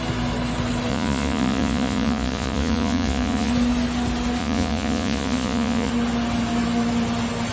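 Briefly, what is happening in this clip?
Self-propelled forage harvester running as it cuts and chops tall standing crop, a steady machine drone with a constant hum-like tone, alongside the truck that is catching the chop.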